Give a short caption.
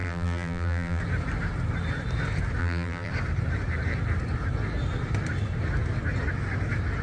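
A large flock of domestic ducks quacking together in a dense, continuous chatter, with louder flurries now and then.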